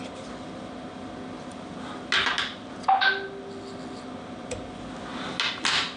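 Fly-tying tools and thread being handled at the vise: a few small clicks and rustles, with one sharp click about three seconds in followed by a short tone lasting about a second. A steady low hum underneath.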